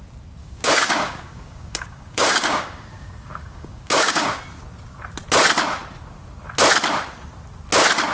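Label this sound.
pistol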